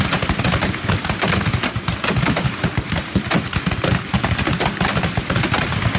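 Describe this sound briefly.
A team of shooters firing black-powder cap-and-ball revolvers together, a rapid barrage of overlapping shots.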